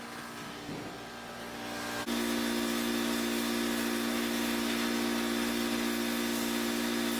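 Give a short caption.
An engine or motor running at a steady, unchanging speed with a constant hum.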